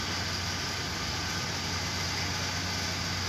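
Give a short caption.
Steady mechanical hum and hiss.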